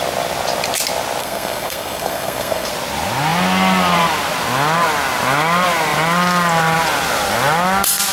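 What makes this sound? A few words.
air rifle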